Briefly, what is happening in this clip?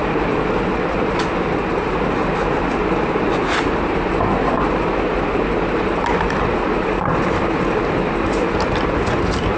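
Cardboard tubes being handled on a table.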